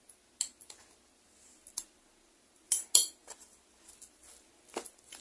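A few faint, sharp taps and clicks of a wooden spoon against a glass mixing bowl as salt and tomato paste are spooned into bulgur dough, the loudest pair about two and a half seconds in, with near silence between them.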